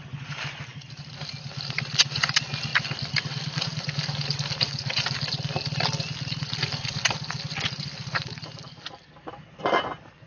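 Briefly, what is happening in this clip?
Eggs frying in hot oil in a steel wok over a wood fire.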